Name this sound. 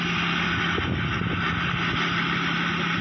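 combine harvester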